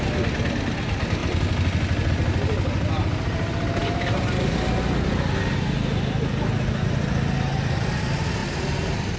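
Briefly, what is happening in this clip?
Street traffic running steadily.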